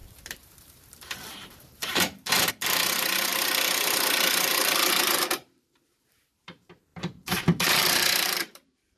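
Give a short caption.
Cordless impact wrench hammering on anti-roll bar bracket bolts in short repeated bursts.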